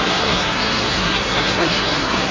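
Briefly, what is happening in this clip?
The twin jet engines of a Boeing 767-300 airliner passing low overhead on landing approach: a loud, steady jet noise with a high whine that slowly drops in pitch as the plane goes over, the tone sweeping and shifting throughout.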